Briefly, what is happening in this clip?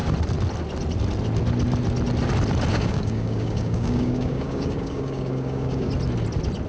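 Storm-chase vehicle being driven, heard from inside the cabin: a steady low engine and road drone whose pitch shifts a few times with engine speed.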